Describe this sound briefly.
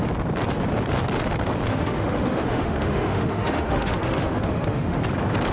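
Strong wind buffeting the microphone of a phone carried on a moving motorcycle, over the bike's running and road noise, with short crackles here and there.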